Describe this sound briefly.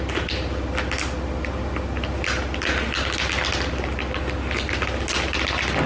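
Scattered light clicks and taps of small plastic items, lip gloss tubes and their packaging, being handled by gloved hands.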